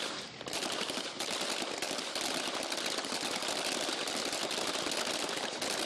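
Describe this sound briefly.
Many pistols firing at once along a firing line, the shots overlapping into a dense, continuous crackle of sharp cracks.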